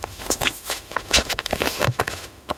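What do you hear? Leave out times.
Handheld camera being carried and swung about: irregular knocks, clicks and rustling from handling and footsteps.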